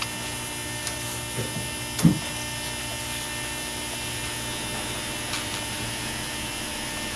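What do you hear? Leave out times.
Steady electrical mains hum with a light hiss, holding level throughout.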